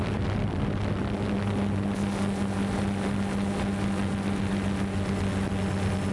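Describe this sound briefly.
DJI Phantom 2 Vision+ quadcopter's motors and propellers buzzing steadily in flight, with a whooshing noise under the hum and small shifts in pitch.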